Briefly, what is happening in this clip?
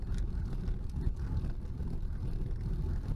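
Steady low rumble of a road bike climbing slowly on asphalt: tyre and road noise mixed with wind buffeting on the bike-mounted camera's microphone.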